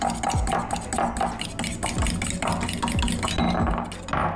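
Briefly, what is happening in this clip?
A metal utensil whisking egg yolks fast in a glass bowl, a rapid rhythmic clicking against the glass as hot melted butter is beaten in to emulsify a hollandaise.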